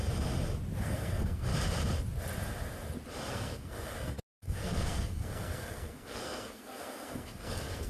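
Heavy rhythmic panting, about two breaths a second, with wind rumbling on the microphone; it cuts out for a moment about halfway.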